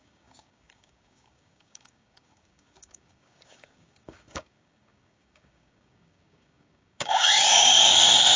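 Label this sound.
drone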